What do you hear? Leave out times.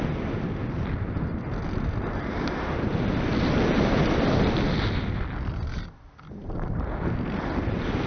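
Airflow rushing over the onboard camera of a model aircraft in flight: a steady wind noise that swells and eases.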